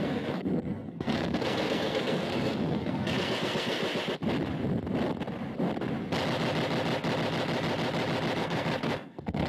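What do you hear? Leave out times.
Battle noise of sustained machine-gun fire mixed with rifle shots: a dense, continuous rattle with a few brief drops.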